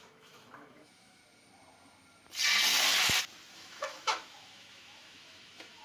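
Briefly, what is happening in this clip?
Sliced ivy gourd and onion tipped from a steel bowl into hot oil in an aluminium wok.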